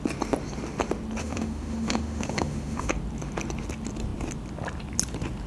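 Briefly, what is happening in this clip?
Close-up chewing of a mouthful of food, with many small sharp mouth clicks and smacks.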